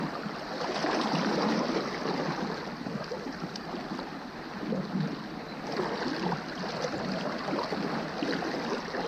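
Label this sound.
water lapping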